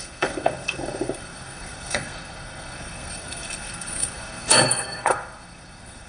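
Steel marking stamp and other metal workshop tools being handled and set down on a steel plate and wooden workbench: a few light clinks and knocks, then a louder metallic clatter with a brief ring about four and a half seconds in.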